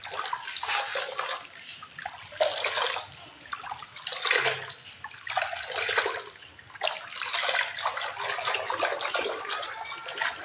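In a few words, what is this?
water sloshing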